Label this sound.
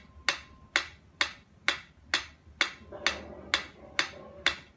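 metronome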